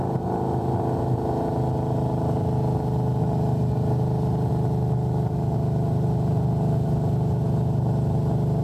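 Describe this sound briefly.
2013 Ford Mustang GT's 5.0-litre V8 running through BBK VariTune adjustable mufflers, heard from behind the car. It idles steadily.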